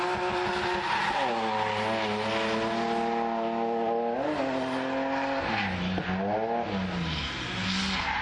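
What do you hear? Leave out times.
BMW E36 3 Series drift car's engine revving up and down while its tyres squeal and scrub in a smoking slide.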